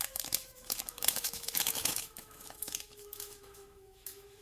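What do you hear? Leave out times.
Foil trading-card pack being torn open and crinkled.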